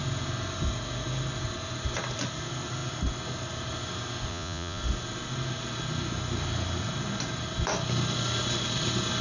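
Steady low hum of an idling industrial sewing machine motor, with a few faint snips of tailor's scissors trimming fabric and a sharp clack about seven and a half seconds in as the scissors are set down on the machine table.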